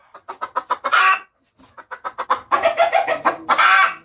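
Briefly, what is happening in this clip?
Domestic hen cackling over and over.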